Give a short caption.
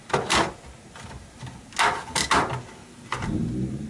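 Plastic bottom access cover of a Dell Vostro 3560 laptop being set onto the chassis and pressed down by hand, giving a series of about seven sharp clicks and knocks as its edges and snap clips seat.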